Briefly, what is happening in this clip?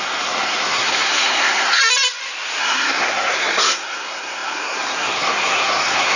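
Road traffic: trucks and other vehicles passing in a steady rush of noise, with horns honking a few times.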